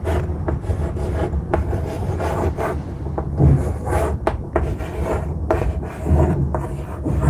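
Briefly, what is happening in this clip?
Chalk writing on a blackboard: irregular scratching strokes with sharp taps as the letters are formed.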